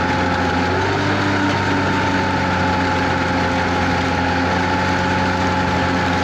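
Tractor engine running steadily under PTO load, driving a Bleinroth sugar-beet tanker harvester as its elevator unloads beet onto a heap, with a mechanical whine and the noise of beet spilling. The whine shifts slightly in pitch about a second in.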